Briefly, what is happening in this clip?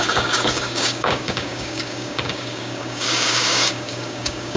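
Toothbrush scrubbing solder flux and flux remover off a small circuit board, in stretches of rapid scraping strokes. Several sharp knocks come as the board and tools are handled.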